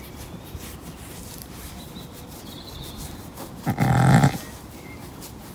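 A Zwartbles sheep bleats once about three and a half seconds in: a single short, low baa lasting under a second.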